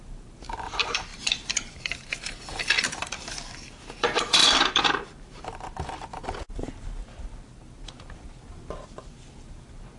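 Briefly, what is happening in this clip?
Handling noise from a knit baby cardigan on a plastic hanger being moved about on a desk.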